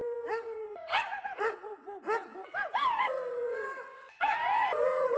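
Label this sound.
husky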